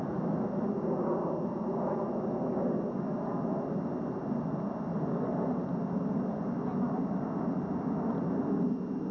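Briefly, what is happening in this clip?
Indistinct overlapping chatter of several people talking at once, steady throughout.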